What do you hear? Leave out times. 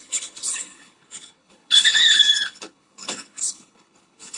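Hand scrubbing the wet, soapy stainless steel sidecar of a motorcycle tricycle: a string of short rubbing strokes.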